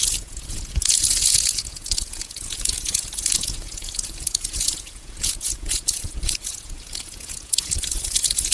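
Close-miked handling sounds of metal tweezers and fingertips pressing a false eyelash strip onto a mannequin head's eye: irregular soft crackles and sharp little clicks, several of them louder than the rest.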